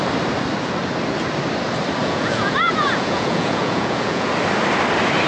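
Ocean surf breaking and washing up the beach, a steady rushing. About halfway through, a short high call rises and falls over it.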